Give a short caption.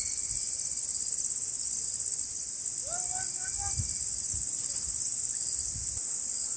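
Steady high-pitched insect chorus running throughout.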